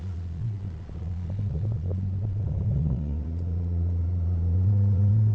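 Car engine heard from inside the cabin while driving, its pitch rising as it accelerates, falling back about two and a half seconds in, then rising again and dropping near the end.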